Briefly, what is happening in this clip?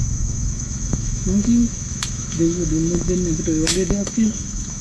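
Insects chirring in one steady, unbroken high-pitched drone.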